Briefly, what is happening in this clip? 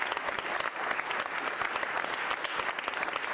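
Audience applauding, breaking out suddenly a moment in and going on steadily as a dense patter of many hands clapping.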